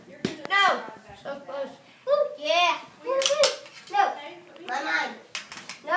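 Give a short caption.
Children's voices, high-pitched and excited, calling out in bursts that the transcript did not catch as words, with a few short knocks among them.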